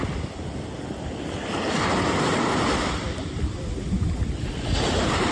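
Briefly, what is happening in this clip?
Small waves breaking and washing up a sandy beach.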